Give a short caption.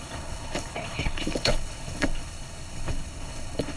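Electric trolling motor on a bass boat humming low and steady, with a few sharp clicks and knocks from the boat deck and fishing gear.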